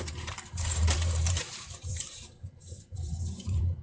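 Fabric fanny pack being handled: faint rustling with light clicks and soft thuds as its strap and fittings are pulled and tested, busier in the first half.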